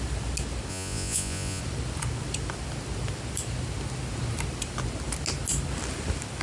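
Small metal scissors snipping slices off lip balm sticks, heard as scattered sharp clicks about once a second, the loudest two close together about five and a half seconds in. A short clatter of plastic lip balm tubes being handled comes at the start.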